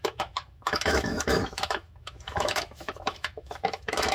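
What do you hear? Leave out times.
Crinkling and crackling of a plastic gear-oil pouch squeezed and rolled up by gloved hands to push gear oil into a truck's rear differential fill hole.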